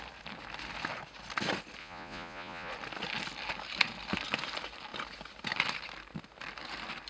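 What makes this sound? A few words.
ice crunching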